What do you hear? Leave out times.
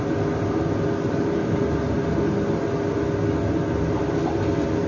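Steady machine hum with a few constant tones, as from a running kitchen appliance or fan.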